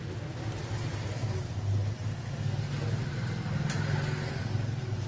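Steady low electrical hum from bench equipment, with a light click of test leads and crocodile clips being handled about three and a half seconds in.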